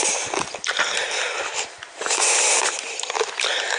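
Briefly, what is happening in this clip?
Footsteps on a dry dirt footpath, with many short irregular crunches. Under them.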